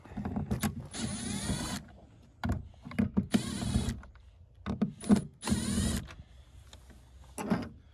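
Cordless drill-driver with a Pozidriv No. 2 bit backing out the three screws of a caravan door-handle cover disc. It goes in three short runs of motor whine that change in pitch as each screw comes loose.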